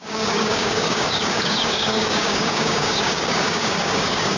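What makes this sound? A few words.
waterfall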